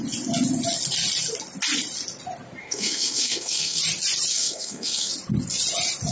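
Small clicks and rustles of metal-and-plastic Beyblade tops and parts being handled and fitted together by hand, with a sharp click about one and a half seconds in and a low knock a little past halfway.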